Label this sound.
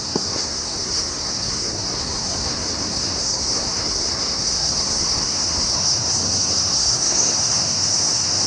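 cicadas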